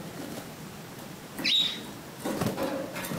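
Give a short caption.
Pet canaries in a wire cage.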